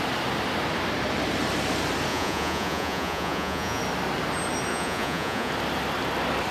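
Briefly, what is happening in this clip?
A line of cars and vans driving past on a road: steady traffic noise with a low engine hum.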